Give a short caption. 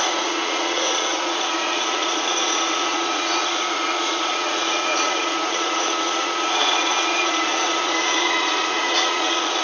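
Electric hand mixer with conventional four-blade beaters running steadily on its low speed setting, whipping a thin layer of egg white in a glass bowl.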